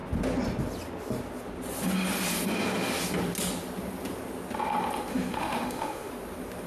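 Handling noise of a rubber balloon's neck being stretched and fitted over the mouth of a plastic bottle: scattered clicks and rustles, a louder rush of noise about two to three and a half seconds in, then a few short squeaks.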